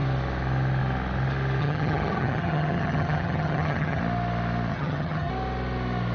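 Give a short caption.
Thomas LB 85 skid steer loader running steadily as it digs soil with its bucket. The engine note dips briefly several times, and a higher wavering whine runs over it.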